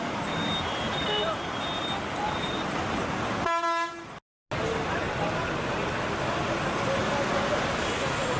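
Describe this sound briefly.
Busy bus-stand ambience: vehicle engines running, horns honking several times and a steady murmur of voices. Three short silent breaks split it into separate stretches.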